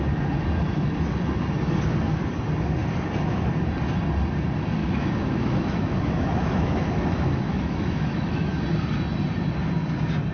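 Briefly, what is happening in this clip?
Covered hopper cars of a freight train rolling past: a steady rumble of steel wheels on rail.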